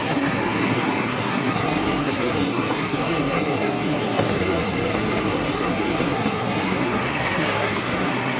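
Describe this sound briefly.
Cable-making production line machinery running: a steady, even mechanical noise with a few faint hums.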